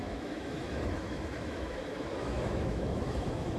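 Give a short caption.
CN freight train rolling steadily past, a continuous rumble of the cars' wheels on the rails with some clickety-clack over rail joints.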